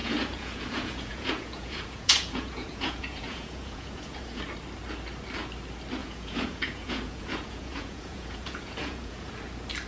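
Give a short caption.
Close-miked clicks and crackles of king crab legs being handled and their shells picked open with a tool and fingers.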